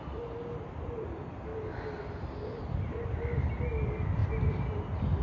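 A bird's low hooting note, repeated evenly about twice a second, over wind rumbling on the microphone.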